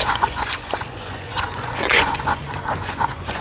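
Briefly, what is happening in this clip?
A person eating rice by hand, close up: chewing and wet mouth sounds, with fingers scraping and mixing rice on a steel plate in short, scattered clicks and scrapes.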